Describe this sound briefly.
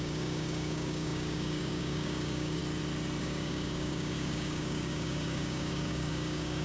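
An engine running steadily at an even speed.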